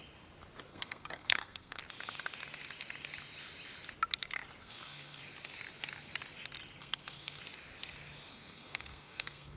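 Aerosol can of Krylon paint-and-primer spray paint hissing in three long bursts, with short pauses between, as a base coat is sprayed onto a deer skull; a few light clicks come about a second in, before the first burst.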